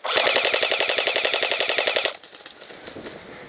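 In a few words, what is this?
airsoft gun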